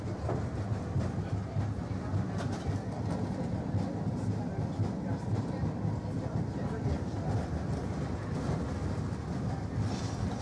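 Ganz UV tram running along the line, heard from between its coupled cars: a steady, loud rumble of steel wheels on the rails with occasional clacks.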